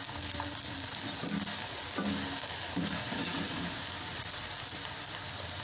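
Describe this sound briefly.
Raw banana and potato slices deep-frying in foaming sesame oil in a clay pot, a steady crackling sizzle.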